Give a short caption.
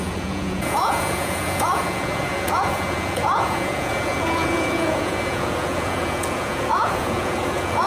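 Steady electrical hum and fan noise from fiber laser equipment and its cooling unit.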